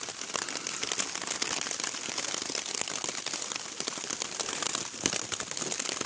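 Heavy rain falling on a tarp shelter: a dense, steady patter of many small drop ticks, with one sharper tick about five seconds in.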